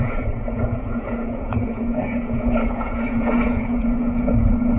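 Rushing and splashing whitewater around a slalom canoe running an artificial whitewater channel, heard through a boat-mounted camera wet with spray. A steady low hum sits under the water noise.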